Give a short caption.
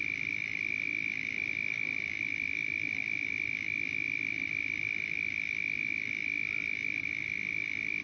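A dense night chorus of frogs calling: a steady, unbroken high trill over lower, busier croaking.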